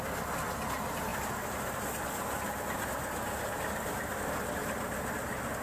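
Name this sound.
threshing machine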